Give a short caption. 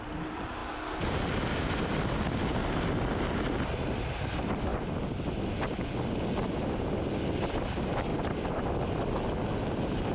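Wind rushing over the microphone of a camera mounted on an electric scooter at full speed.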